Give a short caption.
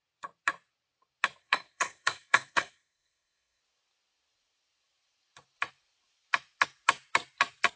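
A blade chopping bamboo poles on a wooden log.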